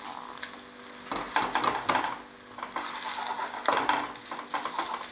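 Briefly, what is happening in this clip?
A spatula scraping and tapping against a non-stick frying pan as it cuts a bread omelette, with the pan sizzling and a steady low hum underneath.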